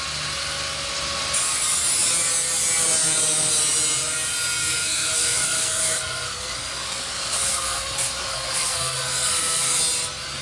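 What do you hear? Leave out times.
Electric angle grinder grinding down bolt heads to round them off: a steady grinding hiss over the motor's whine, which wavers in pitch, with a few short dips in level.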